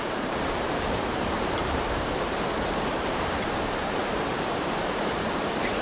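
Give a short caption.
Rushing whitewater of a rocky river rapid, a steady wash of water noise.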